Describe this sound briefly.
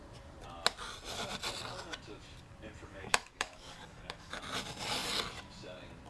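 Kitchen knife slicing a red bell pepper into strips on a plate: irregular sawing and scraping strokes through the flesh, with a few sharp clicks as the blade strikes the plate.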